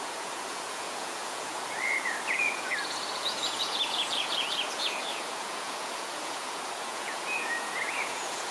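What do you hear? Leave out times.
Outdoor summer ambience of songbirds: several bursts of fast, high trills and some short chirps over a steady background hiss. The background shifts abruptly a few times.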